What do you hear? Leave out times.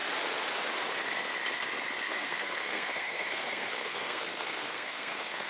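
Homemade corn grinder built from a pressure cooker running steadily with a loud, even noise while grinding dried corn kernels.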